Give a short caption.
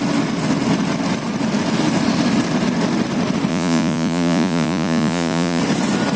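Steady engine and road noise heard from inside a moving double-decker bus: an even, low hum.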